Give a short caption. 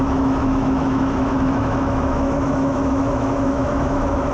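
F-16 cockpit noise in flight: a steady drone of engine and rushing air with a constant low hum.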